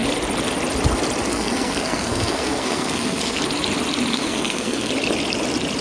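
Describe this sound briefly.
Water running and trickling over rocks in a shallow stream, a steady even rush.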